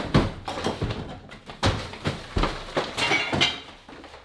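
Irregular knocks, thuds and clatter of kitchen items being knocked over and tossed about, with the rustle of packets being grabbed.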